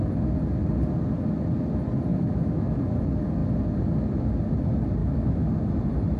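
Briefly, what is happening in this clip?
Cabin noise of an Airbus A321neo descending on final approach: a steady roar of airflow and engines, with a faint steady hum above it.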